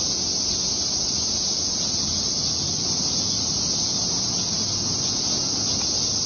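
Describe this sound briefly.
Steady, high-pitched chorus of insects, likely crickets, shrilling without a break, with its loudness shifting a little at a couple of points.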